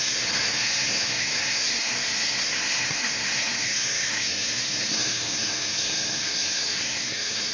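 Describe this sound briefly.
Optical fibre cable extrusion line running: a loud, steady machine din dominated by a strong hiss, with several faint steady whining tones beneath it.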